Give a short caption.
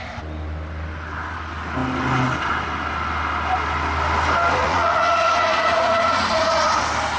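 Cars on a race track.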